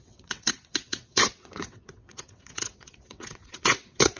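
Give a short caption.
Clear cellophane wrapping crinkling as it is handled and peeled off a photocard and a card package.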